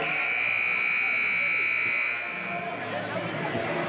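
Gym scoreboard buzzer sounding one long, steady, high-pitched buzz that stops about three seconds in, over crowd chatter.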